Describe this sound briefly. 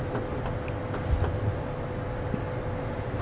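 Indoor table tennis arena ambience, a steady low murmur with a faint hum, with a run of light taps as the server bounces the table tennis ball before serving.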